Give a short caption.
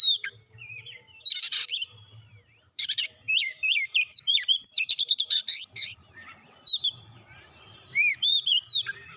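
Oriental magpie-robin singing loudly, in repeated phrases of rising and falling whistles mixed with harsh rattling chatter, with short pauses between phrases.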